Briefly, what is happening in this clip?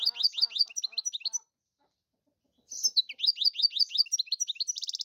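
European goldfinch singing.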